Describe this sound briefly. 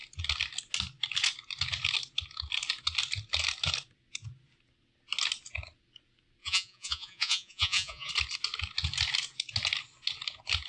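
Typing on a computer keyboard: quick runs of keystrokes.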